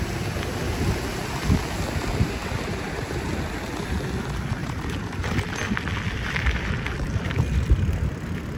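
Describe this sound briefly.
Ride noise from a camera mounted on a moving bicycle: wind buffeting the microphone and tyres rolling over the path, with scattered small clicks and rattles from the bike.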